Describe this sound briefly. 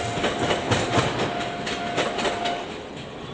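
A JR Kyushu 817 series electric train passing close, its wheels clattering rhythmically over rail joints and points.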